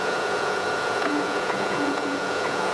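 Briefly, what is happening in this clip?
CNC router's electric spindle cutting a board under its airtight dust hood, with the dust extraction drawing air through the hood: a steady whining hum over a rush of air.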